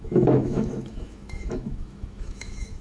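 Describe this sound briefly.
A few short knocks and clinks from a small glass jar and plastic bottle caps being handled on a tabletop.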